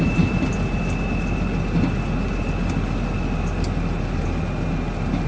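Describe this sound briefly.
Diesel engine of a Mack heavy truck running at low speed, heard from inside the cab as the truck rolls along a gravel road.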